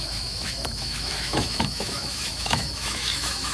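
Light rustles and a few soft clicks of hands wiping a throttle body with tissue, over a steady high-pitched background hum.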